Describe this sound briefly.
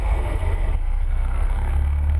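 BMW R1200RT motorcycle's boxer-twin engine running on the move, its pitch rising and falling, under a heavy low wind rumble on the fairing-mounted camera.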